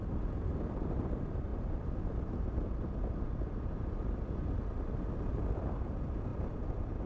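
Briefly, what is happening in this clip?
Steady driving noise of a vehicle at road speed: a constant low rumble of engine, tyres and wind with no breaks.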